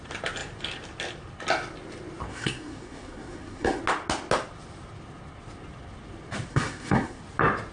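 Workpieces being handled on the bench: a plywood board and a metal doweling jig set down and moved about, giving light clicks and rattles at first, then a quick run of four sharp knocks about four seconds in and four more near the end.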